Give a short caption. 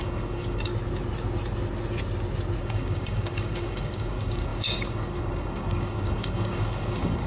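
Stainless steel shaving cup, bowl and brush knocking and clinking during shaving-foam preparation: a few sharp metallic clinks.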